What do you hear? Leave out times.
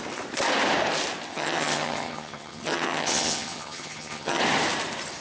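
Riot-control gunfire in a street clash.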